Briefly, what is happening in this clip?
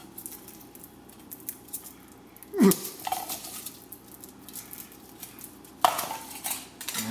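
Garlic cloves being pulled apart by hand and dropped into a stainless-steel mixing bowl, making scattered light knocks and clinks on the metal.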